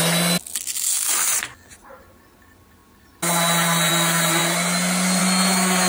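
DeWalt random orbital sander running steadily, sanding a mahogany board with an epoxy inlay. It stops abruptly about half a second in. A brief rustling clatter and about two seconds of near quiet follow, then the sander is running again and keeps on.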